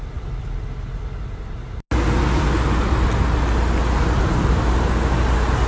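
Steady low road rumble inside a moving car, cut off abruptly about two seconds in. It gives way to louder highway traffic noise, with a brief pitched tone near the end.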